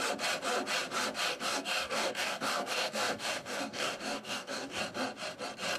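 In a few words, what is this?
hand file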